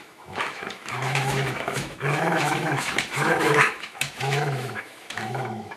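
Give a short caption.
A dog growling over and over in short bursts while it mouths and tugs at a person's sock-covered foot, with sharp clicks and scuffling between the growls.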